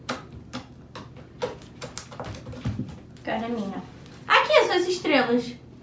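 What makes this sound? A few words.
slime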